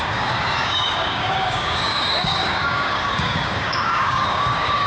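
Sound of a busy indoor volleyball hall: a steady hubbub of many voices, with volleyballs thumping repeatedly from play and sneakers squeaking on the court.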